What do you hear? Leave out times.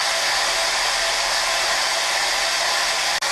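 Okuma GENOS M560-V vertical machining center's 15,000 rpm spindle running while its cutter mills hardened S7 tool steel at 56 Rc.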